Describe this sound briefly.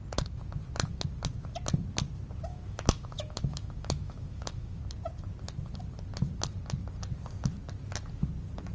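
Marker tip writing on a glass lightboard: faint, irregular clicks and taps as the letters are stroked on, over a low steady hum.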